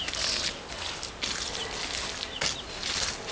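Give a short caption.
Hands scraping and pressing earth and mud around adobe blocks.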